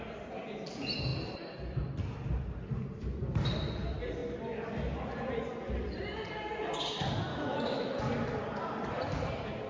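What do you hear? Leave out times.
Indistinct voices of volleyball players and onlookers echoing in a large gym, with ball strikes.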